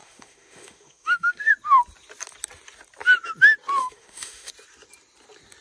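A short whistled phrase of several notes, two steady notes, then a rising one, then a falling one to end it. It is given twice, about two seconds apart.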